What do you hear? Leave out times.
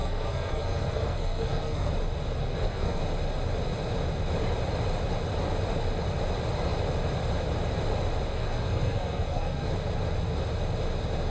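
Steady road noise of a car cruising at speed: tyre roar on asphalt and wind rush over a low engine drone, unchanging throughout.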